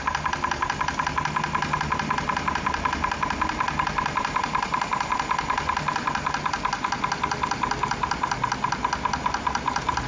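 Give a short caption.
Small model hot air engine with a glass cylinder running steadily, its moving parts making a rapid, even ticking clatter.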